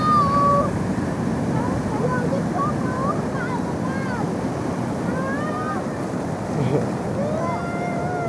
Scheveningen, beach, Lentezon
recorded at the beach on 21th of March 2010